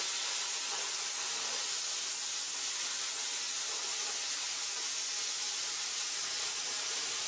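Plasma cutter torch cutting a steel sheet: the arc's steady, unbroken hiss.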